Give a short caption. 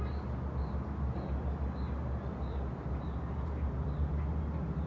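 Steady low rumble of a city heard from high above.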